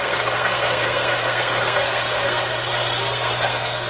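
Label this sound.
hole saw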